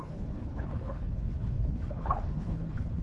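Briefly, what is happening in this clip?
Water gurgling and sloshing around a nylon cast net as it is drawn in by hand through shallow water, with short irregular gurgles over a steady low rumble of wind on the microphone.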